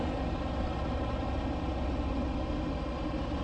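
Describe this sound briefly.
Motorcycle engine running at a steady cruising speed on the highway, one even engine note that holds throughout, with rushing wind and road noise beneath it.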